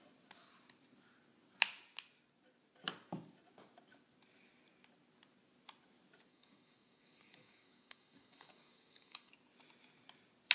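Sharp clicks and knocks of a spring airsoft pistol's parts as the slide and recoil spring are handled and fitted onto the frame. The two loudest single clicks come about one and a half seconds in and near the end, with a few fainter ones between.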